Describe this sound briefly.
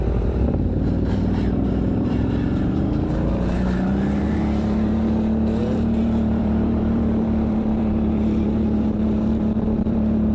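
ATV engine pulling away.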